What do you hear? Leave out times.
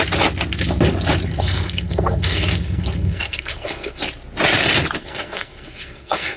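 Irregular handling sounds: knocks, clicks and crinkling or tearing of packaging, with a few sharper knocks in between.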